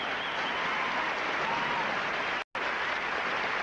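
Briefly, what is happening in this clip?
Studio audience applauding steadily, with a few cheers rising over the clapping.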